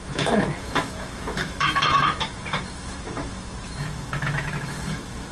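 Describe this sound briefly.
Scattered light clicks and short rustles of small tools and parts being handled on a workbench.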